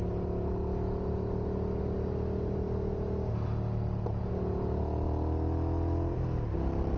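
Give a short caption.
Yamaha Bolt's air-cooled V-twin, fitted with a Bassani exhaust, under way on the road. Its note rises and breaks off several times as it shifts up, and holds steady at cruising speed between the shifts, with wind rush over it.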